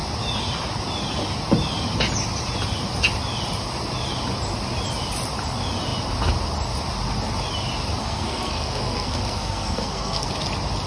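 Outdoor ambience with a steady low rumble and a repeated high chirping call, about two short falling notes a second, that stops about eight and a half seconds in. A few faint clicks.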